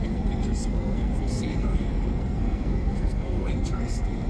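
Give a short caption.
Steady low drone of a truck's engine and tyre noise heard from inside the cab while driving.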